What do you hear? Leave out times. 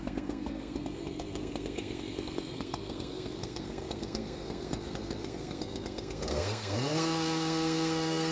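Stock Husqvarna 3120XP, a big two-stroke chainsaw, running at full throttle while cutting into a large log.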